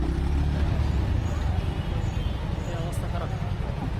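Congested city street traffic: a steady mix of engines and road noise with a heavy low rumble, strongest in the first second, and voices of people around in the background.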